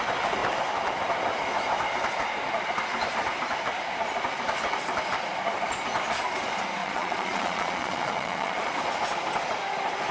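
Railway passenger coaches rolling past on the adjacent track, their wheels clicking steadily over the rail joints in a continuous rumble.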